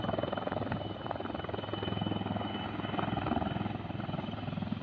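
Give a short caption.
Helicopter's rotor and turbine engine running steadily close by while it flies low and sets down.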